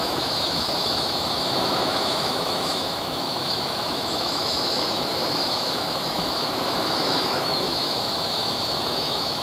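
Distant insect chorus: a steady, unbroken high-pitched drone over faint outdoor background noise.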